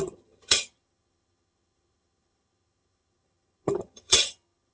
Small metal bucket being set down
Setting a small metal bucket down on a surface and letting go of the handle.